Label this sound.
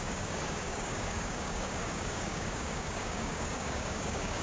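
waterfall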